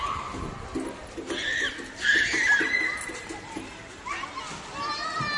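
Children's voices at play, with a long high-pitched child's call about four and a half seconds in.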